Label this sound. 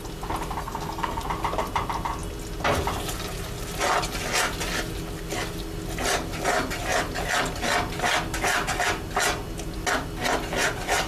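spoon stirring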